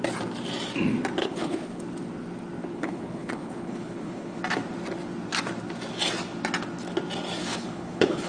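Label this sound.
plastic stick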